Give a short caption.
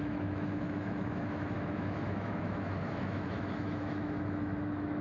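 Wood pellet production line machinery running.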